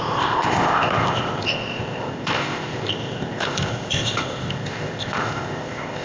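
Badminton rackets striking the shuttlecock in a fast doubles rally, a sharp crack every second or so, with short squeaks of court shoes between hits in a large hall.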